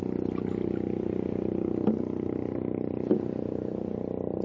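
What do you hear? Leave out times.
An engine running steadily at an even pitch.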